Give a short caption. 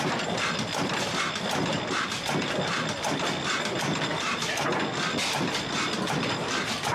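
Vintage Ruston horizontal stationary engine running.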